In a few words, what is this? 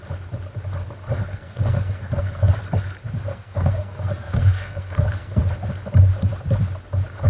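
water lapping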